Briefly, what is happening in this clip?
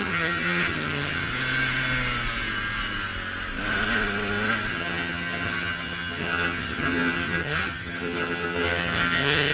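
KTM dirt bike's engine ridden along a trail, its pitch climbing and falling again and again as the throttle is opened and closed.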